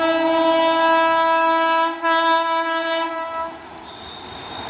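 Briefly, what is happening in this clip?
Passenger coaches of an Indian express train clattering past at speed over the rails.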